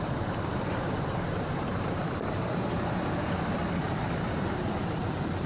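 Steady outdoor background noise with no clear single source, broken by one brief click about two and a half seconds in.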